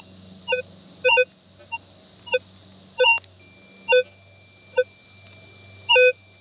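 Minelab Vanquish 540 metal detector giving about a dozen short, unevenly spaced beeps as its coil sweeps back and forth over a rock. The rock itself is setting the detector off, a false signal from a mineralised 'hot rock'.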